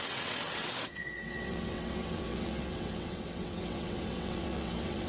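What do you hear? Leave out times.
Pneumatic air hammer running continuously against the hydraulic puller's socket, driving at a rust-seized rear axle stub to free it from the wheel hub.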